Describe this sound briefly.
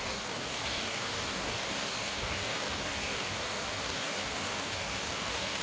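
Small waterfall spilling over stone ledges into a pool: a steady, continuous rush of water.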